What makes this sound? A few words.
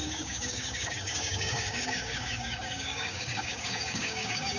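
RC truck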